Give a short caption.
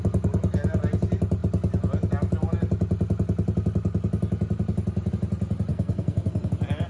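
Italika 150cc single-cylinder four-stroke motorcycle engine idling steadily through a newly fitted ED Racing aftermarket sport exhaust, an even, low pulsing exhaust note.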